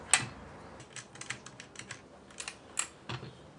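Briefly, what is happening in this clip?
Irregular small clicks and taps of hands handling and fitting small glide-adjuster parts onto an aluminium saw base on its track rail, with a few sharper clicks.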